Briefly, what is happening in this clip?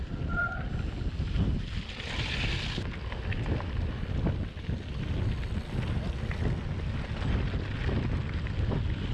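Wind buffeting the microphone, a loud steady low rumble.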